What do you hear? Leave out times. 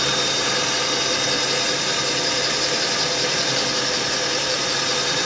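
1996 Maxum 210 SS boat engine running steadily, heard up close in the open engine compartment, with a steady high-pitched whine over the engine noise.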